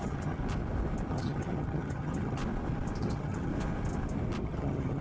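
Riding noise on a Yamaha R15 V3 sport bike: wind rushing over a helmet-mounted microphone, with the 155 cc single-cylinder engine running at a steady cruise underneath. The noise is steady, with a few faint high ticks scattered through it.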